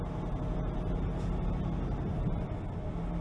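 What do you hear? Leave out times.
Loaded semi truck's diesel engine droning steadily with tyre and road noise, heard from inside the cab while cruising at highway speed.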